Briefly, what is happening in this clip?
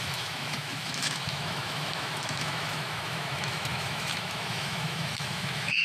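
Close handling noise.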